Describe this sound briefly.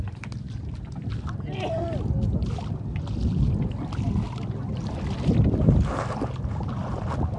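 Several people talking indistinctly in the background, with wind rumbling on the microphone and water sloshing in the shallows.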